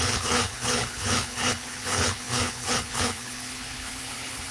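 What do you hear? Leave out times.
Dremel rotary tool running with a steady whine, its egg-shaped burr grinding the intake port of an Echo CS-670 chainsaw cylinder.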